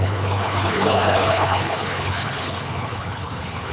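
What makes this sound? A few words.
vehicle engine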